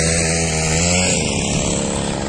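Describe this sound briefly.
Small petrol engine of a walk-behind mini power tiller running at working speed while tilling, its note wavering under load. Late on the engine note sags and drops away, leaving a faint hiss.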